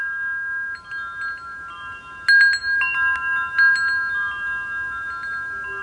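Wind chimes tinkling: scattered high, bright strikes that ring on and overlap, with a small cluster of strikes about two and a half seconds in. Near the end a lower held note comes in and grows louder.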